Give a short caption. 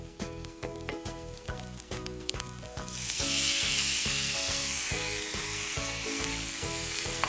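A knife chops tomatoes on a wooden block with quick knocks.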